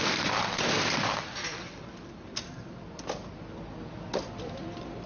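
Two shotgun shots about 0.8 s apart, a skeet double, each echoing away over a second or so, then a few faint sharp clicks.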